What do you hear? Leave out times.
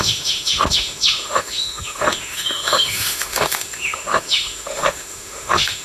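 Sumatran rhino chewing leaves.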